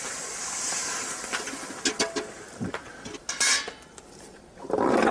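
Steam hissing off a red-hot iron wheel tyre as water is poured on to quench it, shrinking the tyre tight onto the ash felloes. Scattered metal clinks and one sharp clank about three and a half seconds in, then a louder rush of noise near the end.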